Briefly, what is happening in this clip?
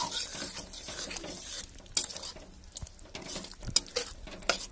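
Metal spatula stirring and scraping thick masala in an aluminium kadai, irregular metal-on-metal scrapes and clicks over the sizzle of the masala frying on the heat.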